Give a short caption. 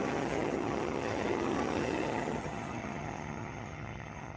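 Gaya Baru Malam Selatan passenger train, hauled by a diesel locomotive, passing close by.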